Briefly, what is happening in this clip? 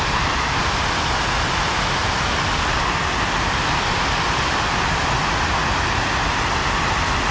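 Steady rush of water spilling over a stepped concrete weir, with an uneven low rumble of wind on the microphone.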